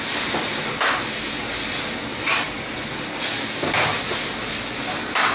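Chalk on a blackboard: five short, sharp taps or scrapes spread a second or so apart, with faint room hiss between.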